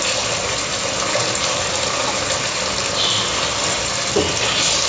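Chicken curry gravy simmering in a pan on the stove: a steady bubbling hiss. Two brief squeaks, one about four seconds in and one at the end.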